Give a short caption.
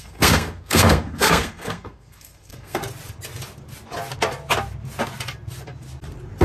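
Sharp metal clicks, knocks and clatter from a rusted steel desktop PC case and its parts being taken apart with a screwdriver.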